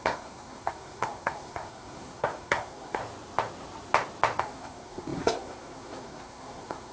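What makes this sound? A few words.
chalk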